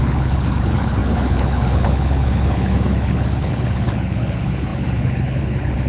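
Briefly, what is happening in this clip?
Ursus C-385 tractor's diesel engine running steadily under load, driving an Orkan 2 flail harvester that is cutting grass, the rotor and knives adding a dense whirring hiss over the engine's low drone.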